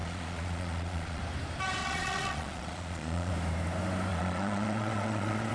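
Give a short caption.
Heavy diesel cargo trucks running through a bend.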